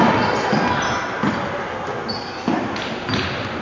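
Basketball being dribbled on a hardwood gym floor: a few irregular bounces, echoing in the hall, with short high sneaker squeaks and background voices.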